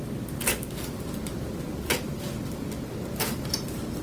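A punch needle threaded with yarn being pushed through a woven seagrass basket: a short, sharp crackling click each time it pierces the weave, three louder punches and a few fainter ones over the four seconds.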